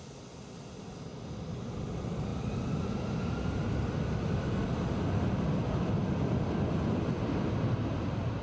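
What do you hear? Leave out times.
Boeing 757-200 jetliner's twin jet engines whining at low thrust as it taxis onto the runway.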